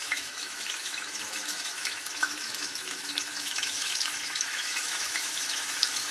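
Chicken and vegetable skewers frying in oil on a hot tawa: a steady sizzle with fine crackles that builds slightly as more skewers go down.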